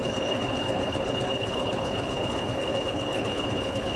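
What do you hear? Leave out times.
A train running, heard from beside the carriage: a loud, steady mechanical rumble with a high whine.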